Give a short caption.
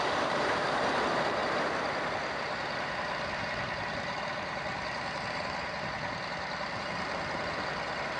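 Small crawler bulldozer's diesel engine working as it tows a boat on its trailer up a shingle beach, with a steady high-pitched whine over the engine.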